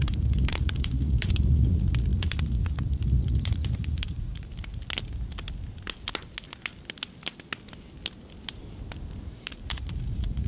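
Fire burning through an upright piano's wooden case, crackling with many sharp pops and snaps over a low rumble. The rumble fades for a few seconds past the middle, leaving scattered pops, then comes back near the end.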